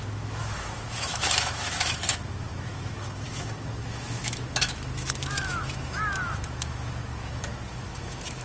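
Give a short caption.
Wooden ice-cream sticks clattering against the sides of a small sheet-metal fire stand as they are dropped in for kindling.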